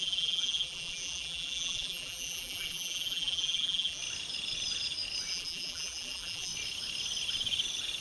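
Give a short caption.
Insect chorus.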